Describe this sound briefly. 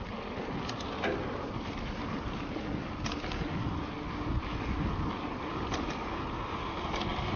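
Mountain bike rolling over grass and a dirt trail: a steady rumble of knobby tyres with scattered clicks and rattles from the bike, under wind noise on the microphone.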